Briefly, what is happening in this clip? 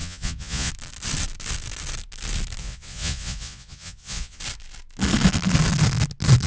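Hook-and-loop (Velcro) strips, a white hook side and a blue loop side, worked against each other close to the microphone: a dense, crunchy, scratchy crackle, broken by a few very short pauses.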